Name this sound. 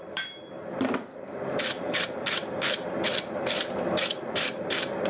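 hammer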